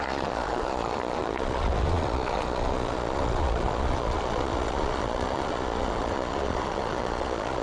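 Steady rush of flowing creek water, with a few faint ticks early on and now and then a low rumble.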